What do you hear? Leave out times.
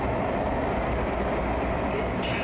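Kawasaki C151 metro train heard from inside the passenger car while running in tunnel: a loud, steady rumble of wheels and motors.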